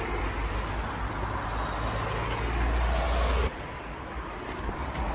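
Road traffic: cars driving past on a street, loud, with a deep rumble that builds for about four seconds. It then cuts off suddenly to quieter street noise.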